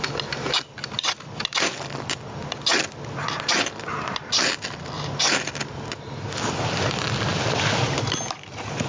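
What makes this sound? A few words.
ferro rod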